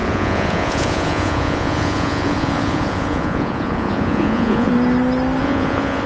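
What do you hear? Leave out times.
Self-made Flamingo RC model airplane flying past, its motor and propeller droning.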